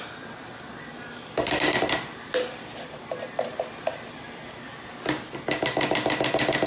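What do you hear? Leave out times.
Spatula scraping and stirring soap batter in a plastic measuring cup.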